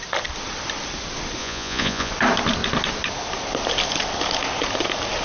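Metal tongs clicking and scraping against a bowl as chicken wings are tossed in buffalo sauce: light, irregular taps, with a louder clatter about two and a half seconds in.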